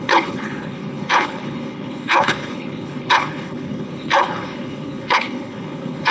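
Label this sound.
countdown timer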